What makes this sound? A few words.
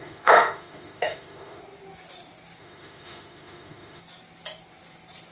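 knock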